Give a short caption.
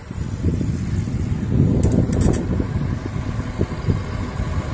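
Oncoming small van passing close by.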